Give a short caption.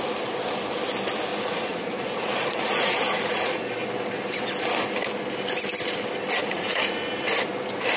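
RC rock crawler on 1.9-inch wheels driving over snowy concrete rubble: the thin, steady whine of its electric motor.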